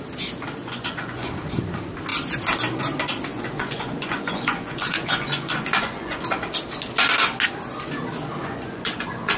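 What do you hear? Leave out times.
Irregular light clicks, taps and clatter of aluminium window-frame profiles being pressed together and screwed at a corner joint.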